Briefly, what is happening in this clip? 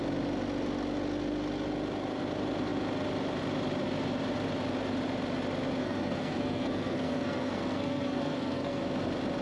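BMW GS Adventure motorcycle engine running at road speed, its pitch drifting slowly up and down, under steady wind and road noise.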